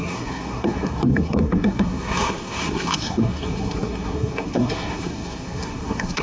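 Irregular knocks and clatter of a landing net and fishing gear bumping against a plastic kayak as a caught fish is lifted aboard in the net.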